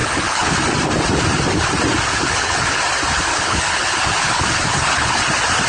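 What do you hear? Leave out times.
Turbulent stream water churning and rushing as white water, a steady rush with an uneven low rumble underneath.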